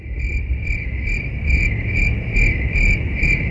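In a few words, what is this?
insect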